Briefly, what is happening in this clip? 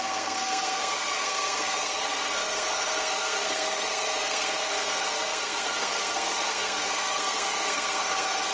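Chinese mini lathe running with a steady motor whine while a carbide insert on a ball turning attachment cuts a concave radius into a brass bar. A high-pitched cutting noise comes and goes in stretches.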